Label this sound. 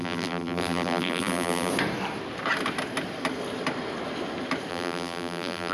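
handling noise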